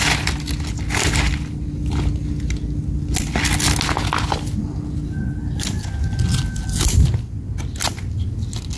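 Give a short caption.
Begonia plants being cut back by hand: irregular sharp snips with crisp tearing and rustling of the leaves and stems, and plastic flower pots being knocked and shifted.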